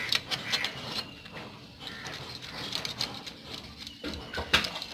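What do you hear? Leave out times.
Kitchen knife scraping scales off a whole fish, an irregular run of quick rasping clicks and scrapes, with the blade now and then knocking on the concrete.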